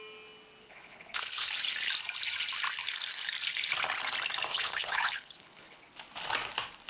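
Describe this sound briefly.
Kitchen handling sounds: dried kombu crackling and clattering as it is handled.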